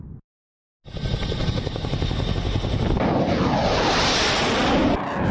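A fighter jet's engines as it flies low past, building to its loudest about three and a half seconds in, with a sweeping, shifting tone as it goes by. It starts after a brief silence and cuts to a steadier, quieter jet noise about four and a half seconds in.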